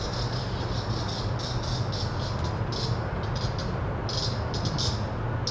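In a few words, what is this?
animal call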